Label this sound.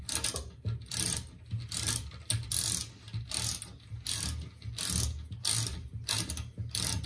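ratchet wrench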